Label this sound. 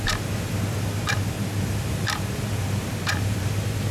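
clock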